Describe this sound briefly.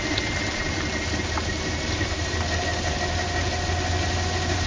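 Ride noise inside a Better.bike PEBL, an enclosed electric-assist pedal vehicle, on a wet road in the rain: a steady low hum with faint gliding whines.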